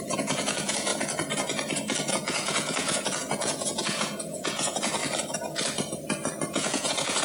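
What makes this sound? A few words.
clicking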